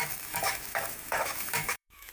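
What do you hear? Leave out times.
Metal spatula stirring and scraping fish fried with kroeung paste in a non-stick frying pan, with a frequent clink and scrape of the spatula over the sizzle.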